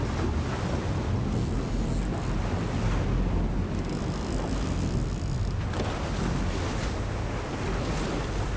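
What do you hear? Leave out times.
Wind buffeting the microphone over the steady low rumble of a sportfishing boat's engines, with seawater rushing and churning at the stern.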